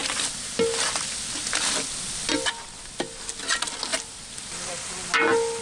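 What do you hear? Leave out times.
A metal ladle stirs and scrapes through a large metal pan of onion-tomato masala frying in oil, over a steady sizzle. Several sharper knocks of the ladle against the pan leave a short metallic ring.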